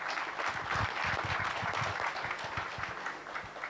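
Audience applauding, many hands clapping at the end of a speaker's talk; the applause is fullest in the first couple of seconds and thins out toward the end.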